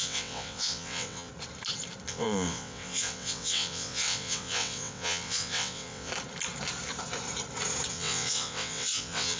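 A person chewing crunchy, chewy fried chicken gizzards close to the microphone: a run of sharp crunches and clicks, irregular throughout. A brief vocal sound falling in pitch comes about two seconds in.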